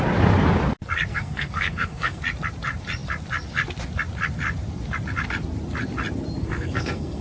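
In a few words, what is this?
duck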